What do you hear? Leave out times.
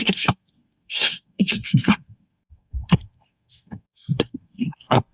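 Writing on paper: short, irregular scratching strokes with scattered clicks.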